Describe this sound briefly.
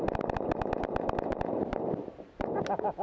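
Rapid fire from three Beretta M9 9mm pistols shooting at once.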